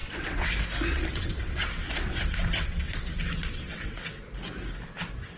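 Banana leaf crinkling and rustling as hands fold it into a parcel, a run of faint soft crackles.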